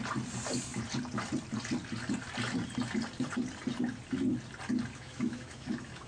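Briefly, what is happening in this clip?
Water from a plastic gallon jug splashing and gurgling into a plastic tub of water, filling an electrolysis bath.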